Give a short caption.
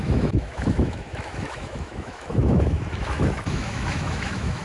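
Small waves washing onto a shallow shore.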